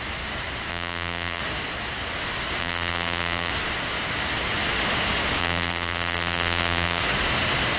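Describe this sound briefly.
Steady heavy rain pouring down, an even hiss.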